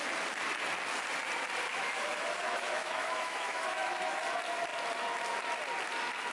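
A crowd applauding steadily, the clapping of many hands. A few voices can be heard over it in the middle.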